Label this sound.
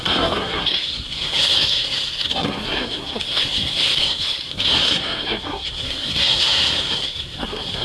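snow carving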